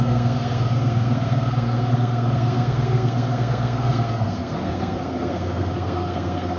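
SJX 2470 jet boat's engine running at low speed, a steady drone that drops to a lower, slightly quieter note about four seconds in as it is throttled back.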